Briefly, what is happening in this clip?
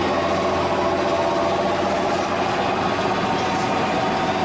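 John Deere 6630 Premium tractor engine and drivetrain running on the road, heard from inside the cab as a steady drone.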